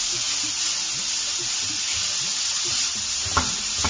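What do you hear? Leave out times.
Shredded boiled chicken sizzling in a frying pan of melted butter and fried ginger-garlic paste.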